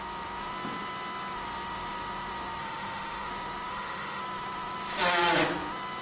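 Steady electrical hum with a thin, even whine. About four and a half seconds in, a brief pitched sound rises above it for under a second.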